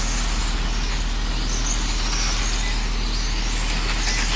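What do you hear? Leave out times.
Pack of PRO10-class electric radio-controlled racing cars lapping the circuit, their motors giving high whines that rise and fall in pitch as the cars speed up, brake and pass.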